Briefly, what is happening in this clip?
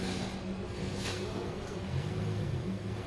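Lamborghini Huracan Performante's V10 engine running at low revs as the car creeps forward at walking pace.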